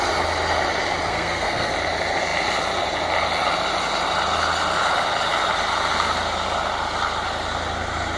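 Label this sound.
helicopter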